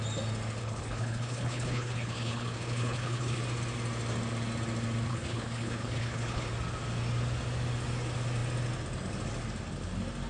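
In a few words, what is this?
engine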